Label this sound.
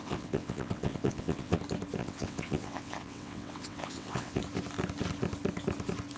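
puppy claws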